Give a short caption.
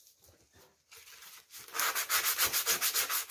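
Hand sanding the metal body of an old oil can with a sanding sponge: fast back-and-forth scraping strokes in several long spells with short breaks between them.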